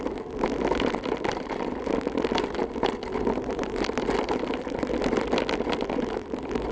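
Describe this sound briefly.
Mountain bike ridden along a dirt and gravel trail, heard through a handlebar-mounted camera: a steady rumble of the tyres on the ground with constant small rattles and knocks of the bike and mount over bumps.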